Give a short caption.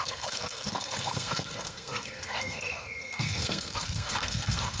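An American Staffordshire terrier and a border collie puppy play-fighting on grass.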